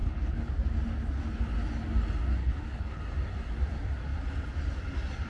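Outdoor beach ambience: a steady low rumble with a faint haze of distant voices from the people around.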